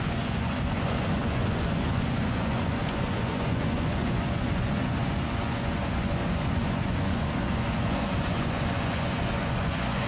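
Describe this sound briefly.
A steady engine drone under a constant rushing noise, without a break.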